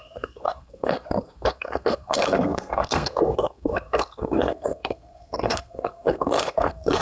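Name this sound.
chewing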